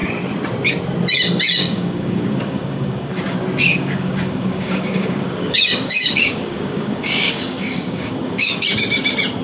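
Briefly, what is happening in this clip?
Conures squawking.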